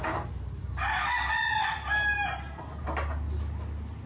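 A rooster crowing once, one call of about a second and a half starting about a second in. A short, sharp knock comes right at the start.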